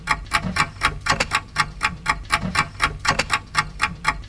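A clock ticking steadily, about four ticks a second.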